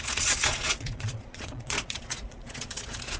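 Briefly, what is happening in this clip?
Foil wrappers of trading-card packs crinkling and tearing as they are ripped open by hand, in irregular bursts.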